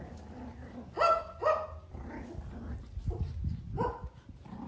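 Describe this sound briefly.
Small puppies barking in play: scattered quiet yips.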